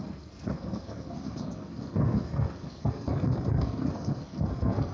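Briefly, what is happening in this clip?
Distant fireworks display: a dense barrage of bursts whose booms run together into a rolling, thunder-like rumble.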